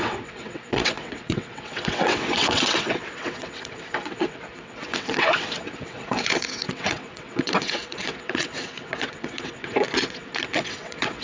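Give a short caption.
Cardboard shipping box and plastic wrapping being handled and opened by hand.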